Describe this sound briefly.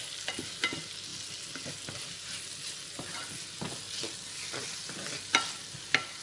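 Sliced onions sizzling as they fry in a nonstick frying pan, with a wooden spoon stirring and scraping them and ticking against the pan.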